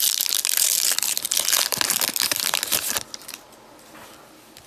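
Foil Panini Prizm trading-card pack wrapper being torn open and crinkled by hand, a dense crackling that stops about three seconds in.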